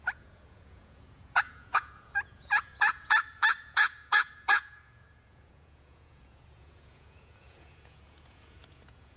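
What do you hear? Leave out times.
A single turkey yelp.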